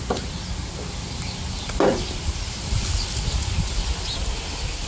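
A single sharp click about two seconds in, over a faint low rumble.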